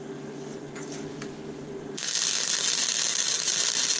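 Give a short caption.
Wire-feed welder humming steadily with a few light clicks.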